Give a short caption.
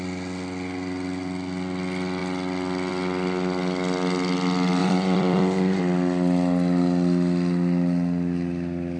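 Cessna F177RG Cardinal RG's four-cylinder Lycoming engine and propeller going to take-off power.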